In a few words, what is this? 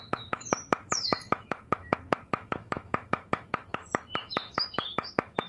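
birds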